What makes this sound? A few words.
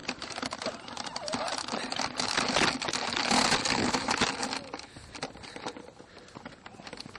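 toy blaster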